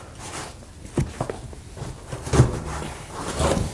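Gloved hands pressing and patting a washer's fibre sound shield into the base of the cabinet. Faint rustling and a few soft dull thumps, the strongest a little past halfway.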